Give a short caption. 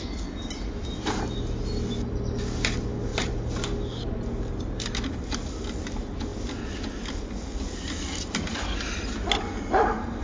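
Handling noises in a car's front seat: clothing rustling with small clicks and knocks, over a low steady hum.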